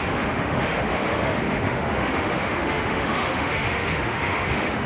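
Wind buffeting a phone's microphone on a moving motorbike, over steady road and traffic noise.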